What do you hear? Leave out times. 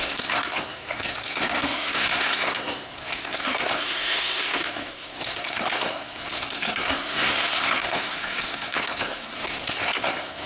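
Sheet-metal stamping press running a progressive deep-drawing die for pen and pencil cases.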